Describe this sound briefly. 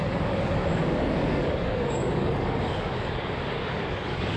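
Go-kart engine heard onboard during hot laps.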